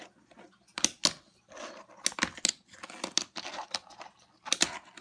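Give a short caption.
Handling noise: an irregular string of sharp clicks and knocks with scratchy rubbing between them, from a fingerboard and the phone recording it being handled close to the microphone.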